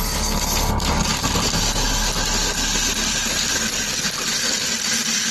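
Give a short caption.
Small electric motors of battery-powered Plarail toy locomotives whirring, with gears and wheels clattering on plastic track, as two engines push head to head against each other. The sound slowly grows quieter.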